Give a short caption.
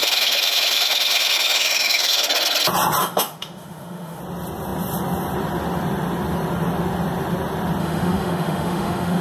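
A few clacks as the bar clamps are set.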